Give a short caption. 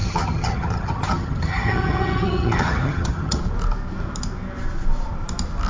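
Computer keyboard typing and mouse clicking: a run of light, irregular clicks, setting up a randomiser.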